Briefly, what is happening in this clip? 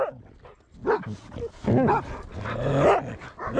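Dogs barking and growling up close in repeated bursts, the rough noise of dogs at play.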